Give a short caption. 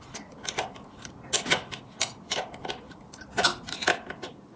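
Pedals being fitted to an electric fat-tyre bike's crank arms.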